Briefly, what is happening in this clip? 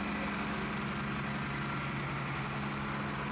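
Large truck diesel engine idling steadily with an even throb.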